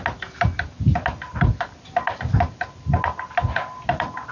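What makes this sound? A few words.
footsteps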